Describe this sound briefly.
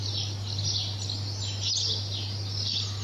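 Dawn chorus.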